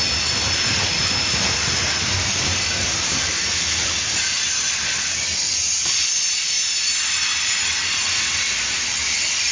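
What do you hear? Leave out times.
Coal train's hopper cars rolling past, steel wheels on the rail giving a steady high hiss and squeal.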